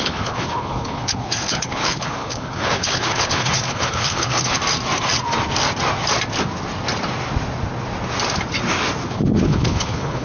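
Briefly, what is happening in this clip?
Ratchet wrench clicking in short runs as the brake caliper's 14 mm bolts are run in.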